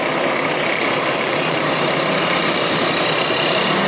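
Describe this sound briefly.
City street ambience.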